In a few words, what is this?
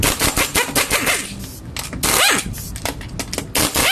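impact wrench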